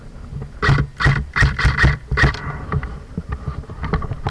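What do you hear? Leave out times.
Airsoft guns firing: a couple of single shots.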